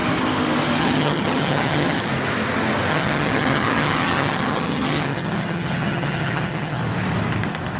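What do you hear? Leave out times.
A pack of dirt-track stock cars racing around the oval, their engines running hard in a steady, loud drone as cars go past.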